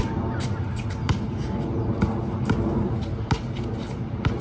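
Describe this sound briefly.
A basketball being dribbled on a hard outdoor court: about eight sharp bounces at an uneven pace.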